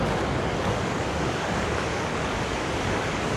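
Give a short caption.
Steady rush of river rapids running high, Bloede rapid on the Patapsco River at about 1000 cfs, with a few small knocks along the way.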